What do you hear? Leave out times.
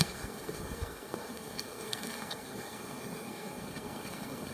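Honeybee colony humming steadily inside an opened hive.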